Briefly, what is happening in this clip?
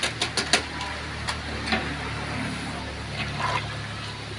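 Metal ladle clicking and scraping against an aluminium cooking pot as spice powder is stirred in.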